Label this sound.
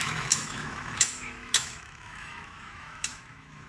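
spinning top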